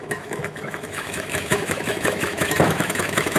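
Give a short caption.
Eggs and stevia being beaten in a mixing bowl.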